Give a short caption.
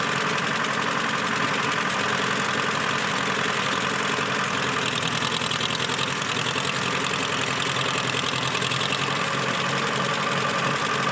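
1957 Ferguson FE-35 tractor's four-cylinder engine idling steadily.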